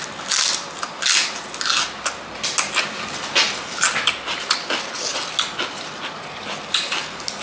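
Crisp raw lettuce leaf being bitten and chewed close to the microphone: irregular wet crunches, one or two a second, with the leaves crackling as they are handled.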